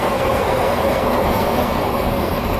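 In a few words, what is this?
freight train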